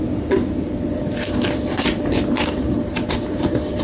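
Basketball trading cards being handled and flipped from one to the next: a few faint, sharp snaps and clicks, the loudest about one and a half to two seconds in, over near silence.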